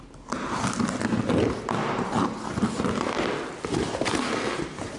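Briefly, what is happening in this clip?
Large cardboard shipping box being opened by hand: irregular rustling and scraping of cardboard and packing tape, with many short clicks and knocks.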